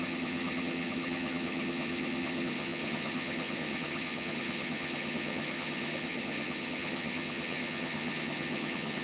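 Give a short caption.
Anet A6 3D printer printing a PLA part: its stepper motors whine in steady tones that change pitch as the print head changes moves, over a steady hiss.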